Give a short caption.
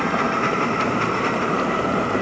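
A 7½-inch gauge ride-on train rolling across a wooden trestle: a steady rumble of wheels on rail with many small clicks, slowly getting a little louder.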